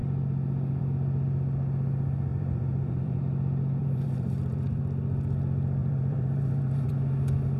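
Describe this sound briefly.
A fishing boat's engine running steadily, a constant low drone at an even pitch.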